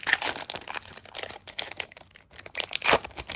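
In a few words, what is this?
card pack wrapper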